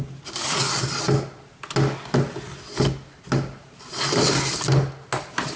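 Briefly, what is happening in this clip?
Stiff Marathon Plus wheelchair tire being worked off its rim by hand: irregular rubbing and scraping of the rubber bead along the rim, with several sharp snaps as it slips free.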